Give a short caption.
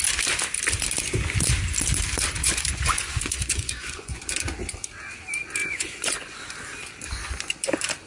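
Climbing gear being handled: rope and metal carabiners clinking and rustling at a belay device as the belayer pays out rope.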